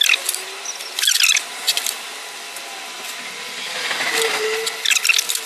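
Paper and card rustling and scraping on a wooden bench as they are handled: a few short crisp rustles, a quieter stretch about halfway through, then more rustling near the end.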